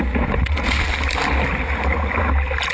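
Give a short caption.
Surf water rushing and splashing over a surfboard's nose, heard through a GoPro's waterproof housing mounted on it, with a steady low rumble underneath.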